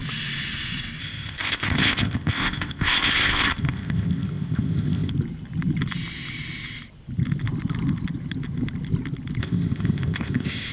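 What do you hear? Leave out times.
Scuba diver breathing through a regulator underwater.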